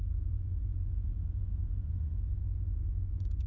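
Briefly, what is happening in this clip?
1976 Chevrolet Corvette's 350 V8 idling steadily, a deep rumble heard from inside the cabin, with a few light clicks now and then.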